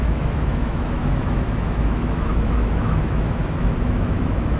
I have been conducting these recordings as an observer however sometimes my kindliness gets the better of me to help someone out. In this situation, I disregarded all the measures I have put in place to protect myself from the spread of Covid-19 and wanted to help a tourist capture his time in front of Belfast City Hall. Only after did I realize what I had done and cleaned my hands and equipment. Naturally, we are beings of interaction and I have not interacted with strangers in close to 5 months, it felt needed to help, to feel human again. It also changes my overall project from not only being observation but interactive audio soundscape journalism.
Northern Ireland, United Kingdom, 4 July 2020, 16:30